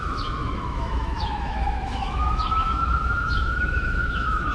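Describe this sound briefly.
An emergency vehicle's siren wailing.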